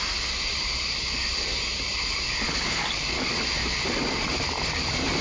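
Night insects chirring steadily, with a low hum underneath that grows a little louder about two and a half seconds in.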